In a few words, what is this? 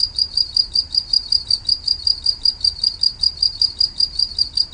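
cricket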